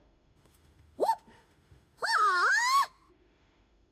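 Two wordless vocal yelps from a man: a short whoop that shoots up in pitch about a second in, then a longer cry that wavers up and down for almost a second, with quiet between them.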